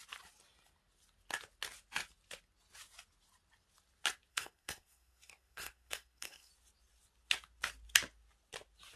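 A deck of oracle cards being shuffled by hand: irregular sharp card snaps and flicks, roughly one to two a second, with a few louder snaps near the end.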